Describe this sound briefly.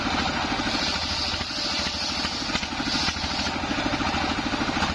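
Stationary single-cylinder diesel engine running steadily, belt-driving a homemade circular-saw bench whose large blade rips through waru wood planks. A higher cutting sound swells in stretches as planks are fed through the blade.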